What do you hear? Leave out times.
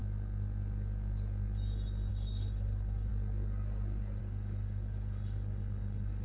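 Steady low hum and rumble on the audio line, unchanging throughout, with faint steady tones above it and no speech.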